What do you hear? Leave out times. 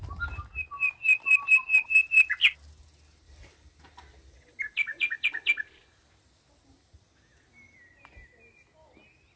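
Small songbirds singing.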